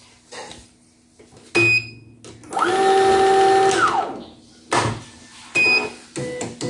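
CNY E900 embroidery machine beeping as its button is pressed. Its motor then whirs up, runs steadily for about a second and winds down. A sharp click and a second short beep follow.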